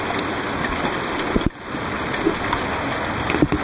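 Steady hiss of heavy rain, with a couple of brief knocks and rubbing from a hand wiping the camera lens, about halfway through and near the end.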